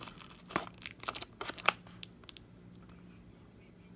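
Fingernails picking and scraping at a cardboard box's end flap: a few short, sharp scratchy clicks in the first two seconds, then only a faint steady hum.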